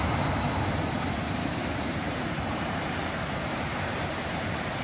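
Steady rushing of a waterfall, white water pouring over rocks close by.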